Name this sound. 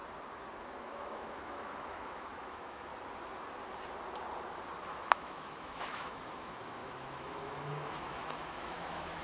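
room tone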